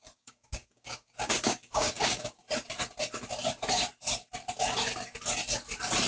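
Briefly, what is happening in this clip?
Dog burying a chew under a fleece blanket, pushing the fabric with its head.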